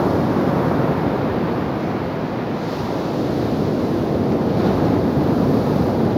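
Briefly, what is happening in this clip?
Sea surf breaking on a sandy beach: waves crash and wash up the shore.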